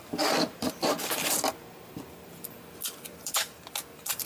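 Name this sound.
aluminium foil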